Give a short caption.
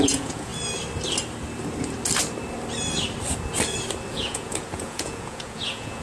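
Birds chirping in the background in repeated short trills.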